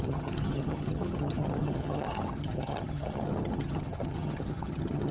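Wind buffeting the microphone: a loud, uneven low rumble that swells and fades in gusts.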